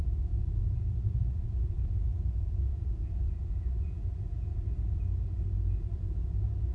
Kaliningrad, Russia, metallic bridge
contact microphones on abandoned bridge, low frequencies
Kaliningradskaya oblast, Russia, 8 June